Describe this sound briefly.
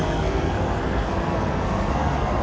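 Road traffic on a wide multi-lane city road: a continuous rumble of passing cars. One vehicle passes close and loud.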